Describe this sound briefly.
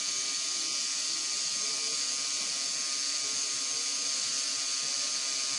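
Permanent-makeup pen machine running with a steady, high-pitched electric buzz as its needle works hair strokes into an eyebrow.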